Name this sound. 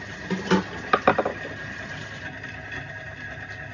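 spatula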